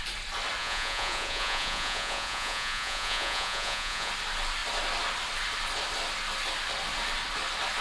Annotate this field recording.
set up of the installation of finnbogi petursson - filling in the water